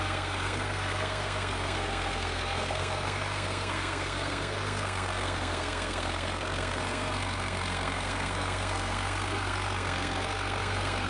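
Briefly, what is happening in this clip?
Zetor 7245 tractor's four-cylinder diesel engine running steadily under load while pulling a plough through the field.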